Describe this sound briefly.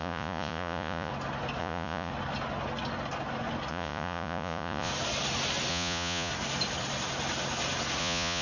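Large circular sawmill blade spinning over the steady hum of the mill's drive.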